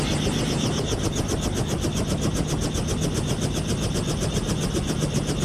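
Helicopter running on the pad at close range: its main rotor beats in a rapid, even chop over a steady engine hum.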